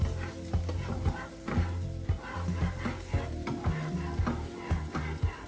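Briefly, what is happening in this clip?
Minced garlic sizzling in hot oil in a nonstick frying pan while a spatula scrapes and stirs it.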